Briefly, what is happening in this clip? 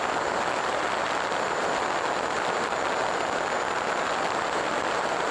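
Steady rush of airflow and propeller noise from an FPV Raptor 1600mm foam RC plane in level cruising flight, picked up by its onboard camera. A thin, steady high whine sits above the rush.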